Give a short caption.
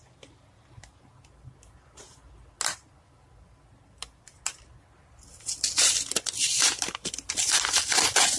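A handmade paper surprise packet being opened by hand.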